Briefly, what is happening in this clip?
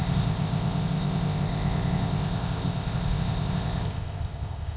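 Cummins ISX12 diesel engine of a 2017 MCI D4500CT coach bus running.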